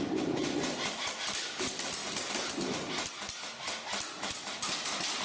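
Airsoft guns firing: a dense run of sharp cracks and clicks, several a second, kept up through the whole stretch.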